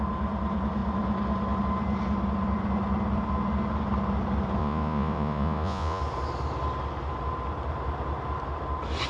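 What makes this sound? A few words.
diesel locomotive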